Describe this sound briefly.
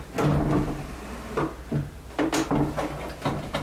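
Light engine unit of a DLP rear-projection TV being worked loose and slid out of its chassis: irregular clicks, knocks and scraping of plastic and metal parts.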